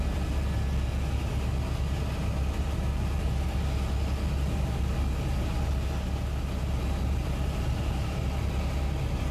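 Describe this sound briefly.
Helicopter in cruising flight heard from inside the cabin: a loud, steady drone of engine and rotors, heaviest at the low end, with several steady tones above it.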